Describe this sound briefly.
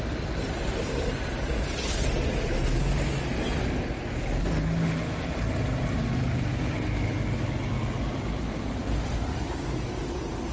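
Scania R450 tractor unit's 13-litre straight-six diesel idling steadily.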